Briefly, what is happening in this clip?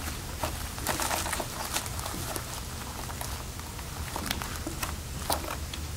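Swallows stirring at a nest: faint rustling and scattered soft clicks over a low steady hum.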